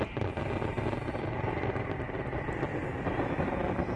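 Fireworks crackling, with a cluster of sharp pops in the first half second, over a dense steady wash of crowd noise.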